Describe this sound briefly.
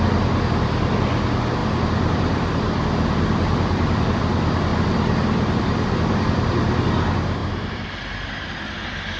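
A train at the station with its engine running steadily, a low, even drone.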